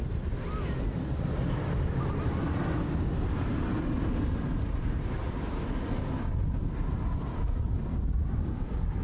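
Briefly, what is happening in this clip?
Embraer E175 jet's twin turbofans heard from the ground as it climbs away after takeoff: a steady, heavy rumble with a faint wavering whine above it, mixed with wind buffeting the microphone.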